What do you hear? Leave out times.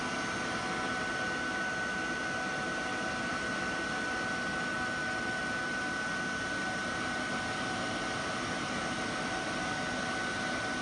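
CNC router spindle cutting a SIP panel, with its dust extraction running: a steady machine whine with a high tone held throughout.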